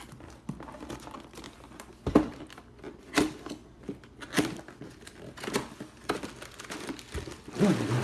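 Cardboard box and plastic packaging of a mini basketball hoop set being opened and handled: crinkling and rustling, with scattered knocks as the parts are lifted out. A louder stretch of rustling comes near the end.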